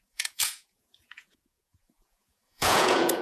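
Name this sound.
pistol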